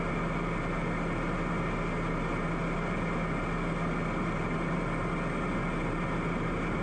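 Piper Meridian M500's Pratt & Whitney PT6A turboprop and propeller running steadily in flight: a constant low hum over an even rush of airflow.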